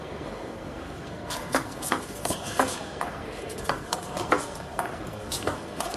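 Table tennis rally: the celluloid ball clicking sharply and quickly against rubber-faced bats and the table top, starting about a second in after a quiet moment of hall hush.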